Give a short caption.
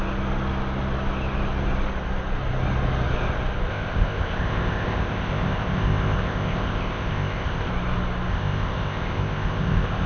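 Honda motorcycle engine running steadily under way, with wind and road noise, its note shifting a couple of times as the rider changes speed and gear.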